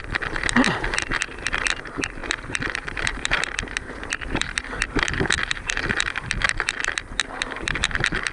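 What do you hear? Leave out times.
Mountain bike ridden over rough trail: a dense, continuous rattle and clatter of small knocks, with a low rumble that swells now and then.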